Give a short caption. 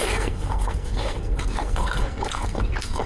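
Close-miked biting and chewing of tender beef rib meat: a dense, continuous run of wet mouth clicks.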